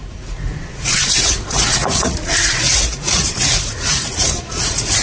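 Cylindrical stone roller of an ammi grinding stone rolled back and forth over dry-roasted whole spices (coriander seeds, dried red chillies), crushing them against the stone slab. The gritty strokes repeat from about a second in; this is the dry stage of the grind, before any water goes in.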